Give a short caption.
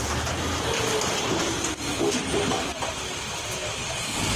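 Heavy diesel demolition machinery running: a wheel loader's engine rumbling and labouring as it pushes into rubble, with debris clattering and voices in the background.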